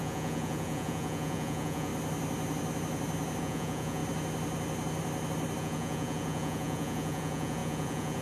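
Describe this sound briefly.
Candy front-loading washing machine drum spinning with two bathrobes during a spin cycle: a steady motor hum with a faint high whine, holding at an even speed.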